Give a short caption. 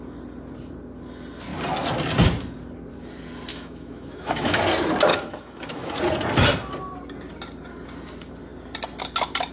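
Kitchen handling sounds: pans and dishes moved and set down with a few sharp knocks.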